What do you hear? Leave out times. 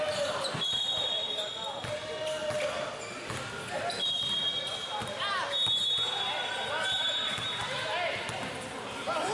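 Basketballs bouncing on a hardwood gym floor during a game, with players and spectators talking and calling out, echoing through a large gym.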